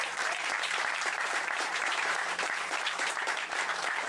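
Crowd applauding: a dense, even patter of many hands clapping that holds steady throughout.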